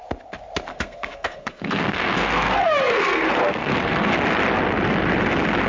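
Running footsteps, a quick even patter, cut off about one and a half seconds in by a loud explosion that rumbles on for some five seconds, with falling whistling tones near its start.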